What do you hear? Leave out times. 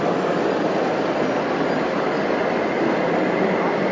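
Steady diesel truck engine sound from the sound module of a radio-controlled Scania tractor unit as it drives pulling a tanker semi-trailer.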